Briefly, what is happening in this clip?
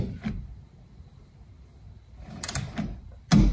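A socket wrench tightening the nuts of a brake caliper: irregular metal clicks and knocks.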